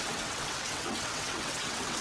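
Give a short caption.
Heavy rain falling steadily: a dense, even hiss of rain with many small sharp drop hits through it.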